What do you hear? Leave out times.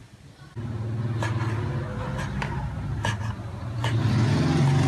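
Kitchen knife knocking on a wooden chopping board while slicing boiled pig skin, a handful of sharp knocks.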